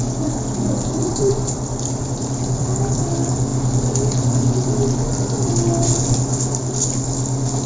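Diced ham sizzling and crackling in a stainless steel skillet, with a steady low hum underneath.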